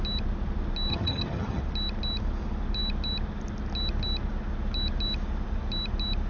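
DJI drone remote controller beeping its Return-to-Home alert: a short high double beep about once a second while the drone flies itself back. A steady low rumble runs underneath.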